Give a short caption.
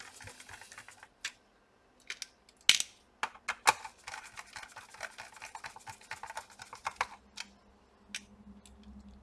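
A hand screwdriver driving small screws into a laptop's plastic bottom case.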